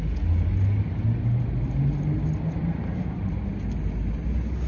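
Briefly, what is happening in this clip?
Low rumble of a motor vehicle's engine running.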